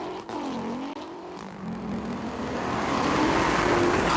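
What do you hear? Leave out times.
Single-turbo BMW F80 M3's straight-six engine accelerating hard.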